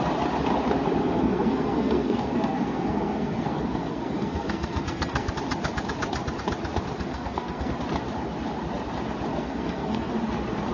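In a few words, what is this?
steam locomotive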